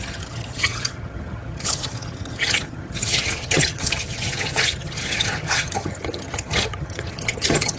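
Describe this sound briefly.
Slime being squeezed, pressed and stretched by hand, close to the microphone.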